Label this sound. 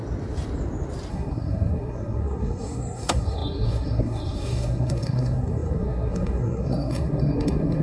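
plant picking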